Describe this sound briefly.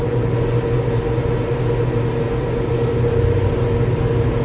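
Microwave oven running with a steady hum while it heats a bowl of sauce.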